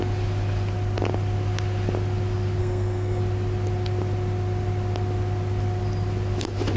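Steady low electrical hum with a fainter higher steady tone, broken by scattered soft clicks and knocks; a sharper click comes about six and a half seconds in.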